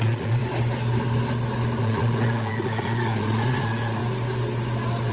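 A steady low machine hum at an even pitch.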